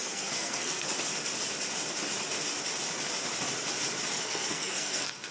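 Steady hiss and rumble of a small steam engine on the move, with no clear beat, changing abruptly near the end.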